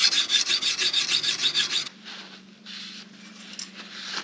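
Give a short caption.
A steel blade being sharpened by hand: rapid back-and-forth rasping strokes of the sharpening tool along the edge.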